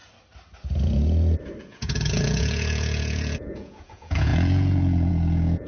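Modified cars' engines starting from cold and running loudly through aftermarket sport exhausts, heard as three separate bursts about a second or so long, each cut off abruptly. The last is a Stage 2 BMW 3 Series with a downpipe and its exhaust valve held open.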